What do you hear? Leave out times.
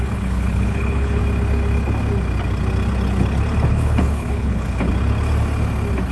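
New Holland 555E backhoe loader's diesel engine running steadily as the machine drives slowly and turns, with a steady high whine over the engine hum. A few sharp knocks or clanks break in.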